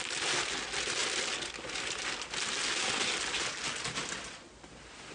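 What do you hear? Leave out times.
Clear plastic garment bag crinkling and rustling as a jacket is pulled out of it, with many quick crackles.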